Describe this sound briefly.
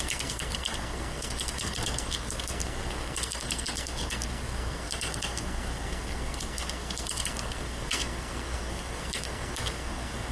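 Typing on a computer keyboard: quick runs of key clicks broken by pauses, with now and then a single louder keystroke.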